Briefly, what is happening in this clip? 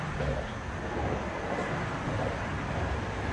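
Steady low rumble and hiss of road traffic passing over the concrete bridge overhead.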